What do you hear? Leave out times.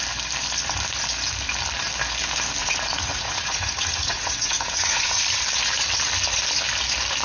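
Bangamary fish sizzling steadily as they fry in hot oil in a pan.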